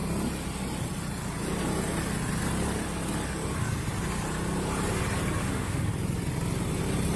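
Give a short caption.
Motorcycle engine running steadily at low speed with a continuous low hum, over the noise of riding on a rough dirt track.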